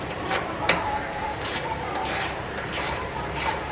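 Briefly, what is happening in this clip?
Socket ratchet wrench being worked back and forth on a bolt in a motorcycle's rear frame.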